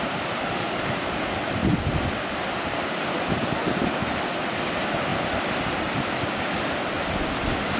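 Ocean surf breaking and washing up a sandy cove among rocks, a steady rushing wash of water. Wind buffets the microphone in low gusts now and then.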